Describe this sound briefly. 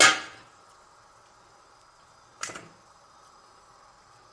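Chapati dough being kneaded and pressed in a stainless steel bowl: three short knocks.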